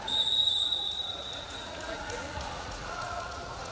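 A referee's whistle blown once, a steady high tone lasting about a second, over the low rumble of a large hall with faint voices.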